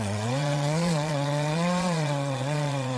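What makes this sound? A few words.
chainsaw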